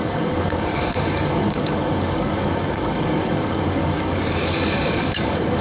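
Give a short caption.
Sharp little clicks and taps from the metal parts of a partly assembled axis lock folding knife being handled, with faint rubbing between them; there are about seven clicks.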